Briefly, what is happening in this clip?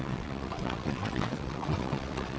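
Wind buffeting the camera's microphone: a steady, rumbling noise with a few faint clicks.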